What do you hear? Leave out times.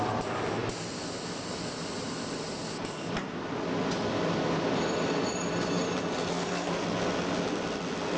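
Automatic saw blade welding machine running: a loud, steady hissing mechanical noise that thins out and comes back several times.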